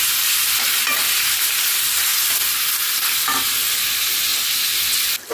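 Ground beef and sliced onion sizzling in a frying pan, a steady hiss broken by a few clicks and scrapes of a utensil stirring and breaking up the meat. The sizzle cuts off suddenly near the end.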